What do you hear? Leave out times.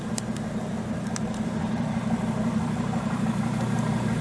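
A large motor yacht's engines running steadily, a low hum that grows louder as the boat comes closer.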